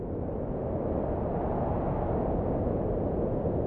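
A steady, low rushing rumble that fades in over about the first second and then holds.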